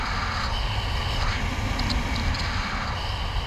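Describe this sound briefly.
Wind rushing over the camera microphone during a paraglider flight in strong wind: a continuous low rumbling buffet that swells and eases, with faint higher tones coming and going.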